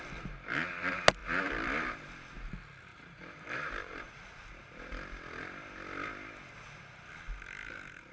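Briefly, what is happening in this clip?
Motocross bike engine heard from a camera mounted on the bike, revving hard and backing off again and again as the rider opens the throttle out of the turns and shuts off into them. Sharp knocks come now and then from the bike over the rough dirt.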